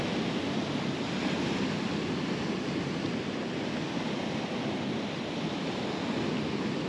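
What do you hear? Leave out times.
Sea waves breaking and washing over a rocky shore: a steady wash of surf that swells and eases only slightly.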